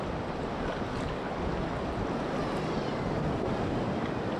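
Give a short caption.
Sea kayak paddle blades dipping and splashing in calm sea water, over a steady wash of water and wind on the microphone.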